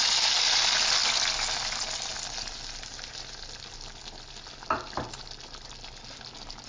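Hot melted butter poured from a frying pan into a pot of boiling stew, sizzling loudly at first, then the sizzle dying away over a few seconds. A brief knock about four and a half seconds in.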